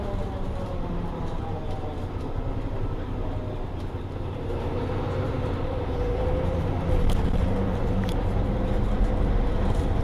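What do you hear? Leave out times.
Mercedes-Benz Citaro G articulated bus standing with its diesel engine idling.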